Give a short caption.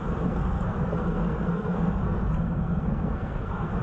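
Steady rush of wind over a bike-mounted camera's microphone, with tyre hum from a pack of road bikes riding at about 25 mph on asphalt.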